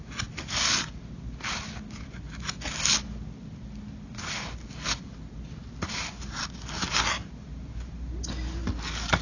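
1990 Fleer cardboard basketball cards being slid and flipped one by one in the hands. A run of short, dry scrapes and rustles comes about once a second.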